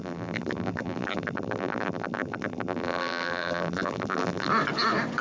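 Brown boobies calling in a nesting colony: one drawn-out call, rising then falling in pitch, about two and a half seconds in, over a scatter of short sharp ticks and calls.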